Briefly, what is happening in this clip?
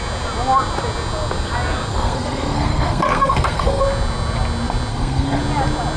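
Distant chatter and calls from players across a softball field.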